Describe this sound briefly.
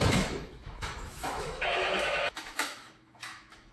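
Heavy thuds of a person running and landing a jump on a tiled floor.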